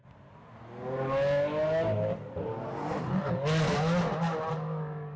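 Ferrari 599 Mansory Stallone's supercharged V12 and a Lamborghini Aventador V12 accelerating hard away, very loud through the Mansory sport exhaust. The engine note climbs, drops briefly at an upshift a couple of seconds in, climbs again, then fades as the cars pull away.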